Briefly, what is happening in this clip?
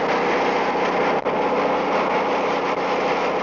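Applause and crowd noise.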